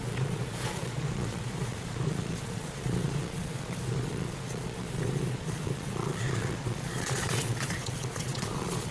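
Domestic cat purring faintly, in soft, even swells. A few soft clicks about seven seconds in.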